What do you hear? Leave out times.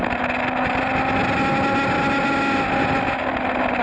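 Suzuki GSX-R750 inline-four sport bike engine at track speed on board the following bike, under constant wind noise.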